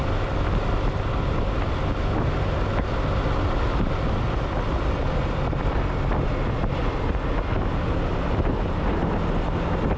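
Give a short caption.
Steady wind rush on the microphone over a vehicle's engine and road noise, running at an even pace with no change.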